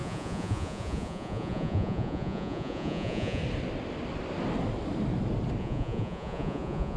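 Ocean surf breaking and washing over a rock shelf, with wind buffeting the microphone; one wash swells up about halfway through.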